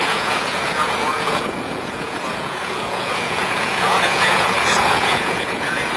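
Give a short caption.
Vehicle engine noise mixed with indistinct background voices.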